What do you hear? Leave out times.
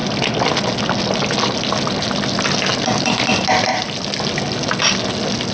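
A spoon stirring thick gumbo in a stainless steel pot, scraping and clicking against the pot.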